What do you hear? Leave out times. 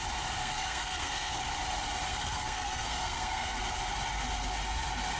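Steam train running sound.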